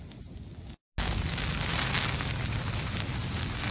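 Close-up crackling of fire burning through dry leaf litter and pine needles. It is softer at first, cuts out completely for a moment about a second in, then comes back louder and denser.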